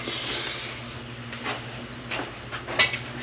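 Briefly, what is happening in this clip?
Tools being handled and set down on a workbench: a scattered run of light clicks and knocks with a brief rustle, over a steady low hum.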